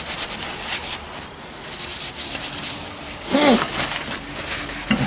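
A cloth rag rubbing wood restorer into a wooden rifle stock: a run of quick, short scratchy wiping strokes, then slower, quieter rubbing. A brief voiced sound from a person comes a little past halfway.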